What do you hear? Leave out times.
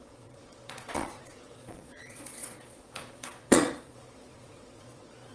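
Soap-making utensils knocking and clinking against a ceramic mixing bowl and a small dish as a stick blender and spatula are handled: a few separate knocks.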